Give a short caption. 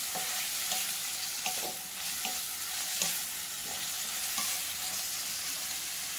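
Raw shrimp with garlic and chilies sizzling in hot oil in a metal wok, a steady high hiss, as a wooden spatula stirs them with short, irregular scrapes and taps against the pan.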